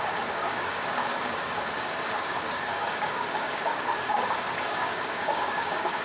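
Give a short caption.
Cartridge razor scraping through two- to three-day stubble under shaving cream in short strokes, heard as faint scratchy flecks over a steady background hiss.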